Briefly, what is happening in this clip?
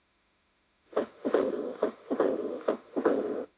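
Stethoscope recording of the heart in moderate mitral stenosis: sharp heart sounds with a murmur between them.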